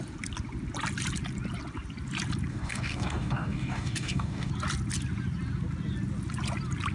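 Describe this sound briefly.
Hands groping and splashing in shallow muddy water, with small irregular sloshes, splashes and trickles, over a steady low background noise.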